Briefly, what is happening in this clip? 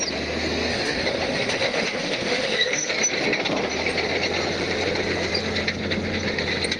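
Heavy diesel earthmoving machinery running steadily.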